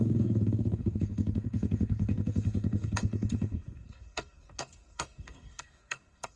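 Custom motorcycle engine running with a rapid low pulse, its pitch wavering briefly at first, then shut off about halfway through. A string of sharp clicks follows.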